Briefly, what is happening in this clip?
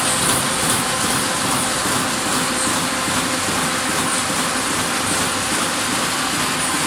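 Carton box making machine with a row of printing units running at working speed: a steady, loud mechanical clatter with a fast, even rhythm over a constant hum.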